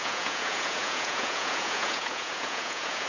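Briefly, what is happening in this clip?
Steady rain falling, with rainwater running out of a collection pipe and splashing into a storage tank.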